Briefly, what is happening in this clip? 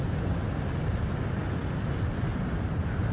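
Flash-flood debris flow of grey mud and rocks rushing down a gully, a loud, steady low rumble with wind noise on the microphone.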